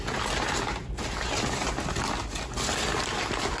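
Brown kraft packing paper crumpling and crackling as hands unwrap a paper-wrapped item, irregular and continuous, with a brief lull about a second in.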